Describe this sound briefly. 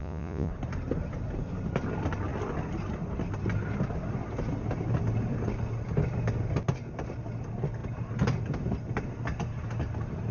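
Blackpool 'Boat' open tram car running along the track: a steady low rumble and hum from wheels and running gear, with frequent irregular clicks and clacks as the wheels pass over the rail joints.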